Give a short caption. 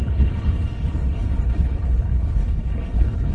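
Wind buffeting the microphone of an onboard camera on a Multiplex Easy Star RC plane in flight.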